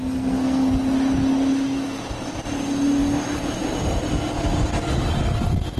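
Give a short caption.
Airbus A330-900's Rolls-Royce Trent 7000 turbofans spooling up for takeoff.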